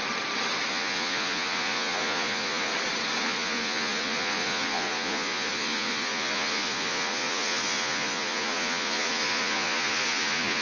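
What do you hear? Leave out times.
Semi-automatic hot stamping machine running.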